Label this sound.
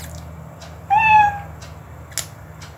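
cat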